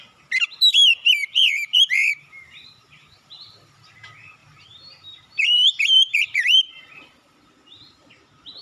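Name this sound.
magpie-robin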